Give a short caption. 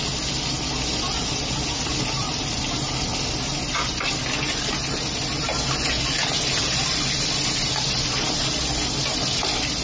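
Chicken cooking on a gas stove: a steady sizzle with a metal spatula clinking and scraping against an aluminium pot as the pieces are stirred with spices.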